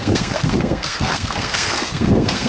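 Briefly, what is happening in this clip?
Feet wading and splashing through shallow seawater, with gusts of wind buffeting the microphone.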